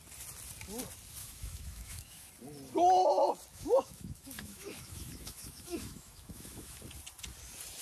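Loud, short vocal exclamations from a young man about three to four seconds in, with a few quieter calls before and after.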